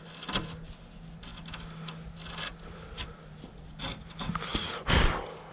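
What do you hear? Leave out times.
A 25mm wood chisel pushed by hand, paring thin shavings from a hinge recess in a wooden door edge: quiet scraping with a few small clicks.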